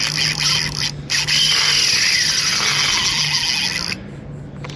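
Spinning reel's drag ratcheting out in a fast continuous buzz as a big hooked fish pulls line off, with a short break a little after one second, stopping about four seconds in.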